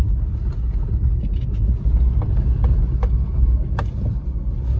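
Car driving slowly over a bumpy dirt track, heard from inside the cabin: a steady low rumble of engine and tyres, with a few sharp clicks and knocks in the second half.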